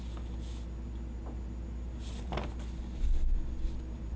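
Sheets of paper rustling in short bursts as a stack of documents is handled and shuffled, with a cluster of low bumps a little past three seconds in, over a steady low hum.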